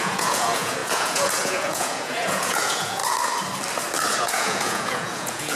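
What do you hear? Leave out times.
Pickleball paddles hitting the hollow plastic ball: sharp pops at irregular intervals, echoing in a large hall, over a steady murmur of spectators' voices.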